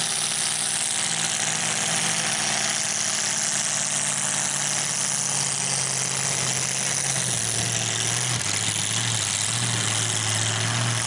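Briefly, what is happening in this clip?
Lifted mud trucks' engines running and revving as they drive through a mud pit, the pitch rising and falling with the throttle over a steady wash of noise.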